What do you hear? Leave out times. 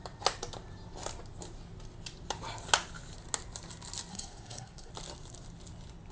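Thin plastic fish-shipping bag crinkling in irregular sharp crackles as its neck is twisted shut and a rubber band is wound around it, over a low steady hum.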